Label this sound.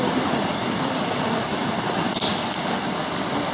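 ambient noise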